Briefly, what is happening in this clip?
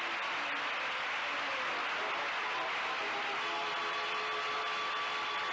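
Studio audience laughing and applauding loudly in response to a comedy punchline, heard through a 1945 radio broadcast recording.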